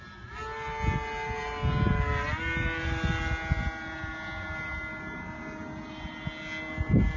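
RC model Tucano plane's motor and propeller whining in flight. The pitch jumps up about two and a half seconds in, then slowly sinks as it flies on, over low irregular rumbles with a loud thump near the end.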